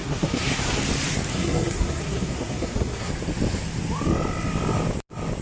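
Wind buffeting the microphone over the steady wash of surf at the shoreline. The sound cuts out for an instant near the end.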